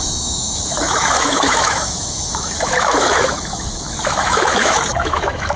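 Footsteps wading through shallow standing swamp water, sloshing and splashing with each stride, about four strides in all.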